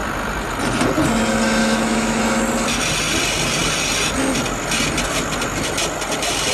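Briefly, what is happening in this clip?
40 W CO2 laser cutter running with a steady mechanical hum.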